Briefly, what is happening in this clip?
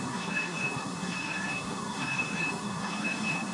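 Level crossing warning alarm beeping repeatedly at one steady pitch as the crossing closes for an approaching train, over a low rumble.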